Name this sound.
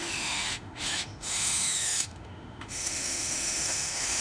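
RC excavator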